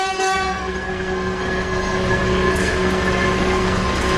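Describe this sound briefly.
Class 232 'Ludmilla' diesel locomotive's Kolomna 5D49 V16 engine pulling away under load with a loaded tank train.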